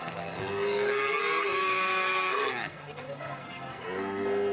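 Cattle mooing: one long drawn-out moo from about half a second in to nearly three seconds, then a second long moo starting near the end.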